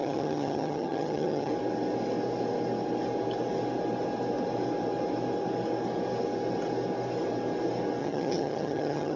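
Steady background hum and hiss of room machinery, with a constant high tone running through it and no distinct knocks or clicks.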